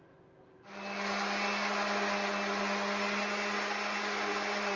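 Random orbital sander switching on about half a second in and running steadily as it buffs a bare aluminium aircraft wing skin, scuffing the too-shiny surface so primer will bond. Its pitch sags slightly near the end.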